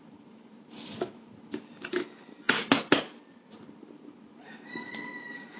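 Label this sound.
knocks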